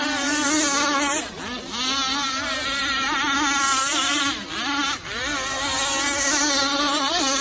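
Small two-stroke petrol engine of a 30cc RC racing boat running at full throttle as the boat skims across the water, a high steady whine whose pitch wavers constantly, dropping briefly a few times.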